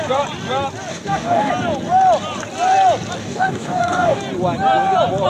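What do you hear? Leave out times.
Several indistinct voices on a soccer pitch, players and spectators calling and shouting over one another in short rising-and-falling cries, with no clear words.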